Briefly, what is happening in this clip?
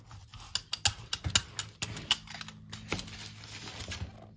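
A hand brayer rolling tacky acrylic paint back and forth over a gel printing plate, making a quick, irregular run of sharp sticky clicks.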